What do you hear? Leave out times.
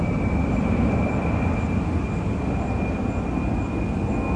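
A-10 Thunderbolt II jet flying past, its twin GE TF34 turbofans giving a steady rumble with a thin high whine held at one pitch over it.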